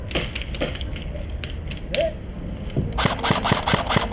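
D-Boys KAC PDW airsoft electric gun firing about six quick single shots, about five a second, in the last second and a half. Before them come a few lighter clicks and knocks.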